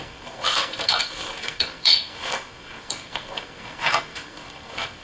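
Scattered clicks and short scrapes of hard plastic and metal as the battery connector is worked back onto the APC Smart-UPS 750's battery pack by hand, with one sharp click about two seconds in.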